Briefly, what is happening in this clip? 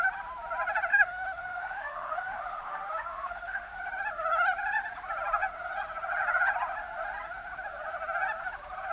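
Mountain brown frogs (Rana ornativentris) calling in a continuous chorus: many short, overlapping notes that never pause.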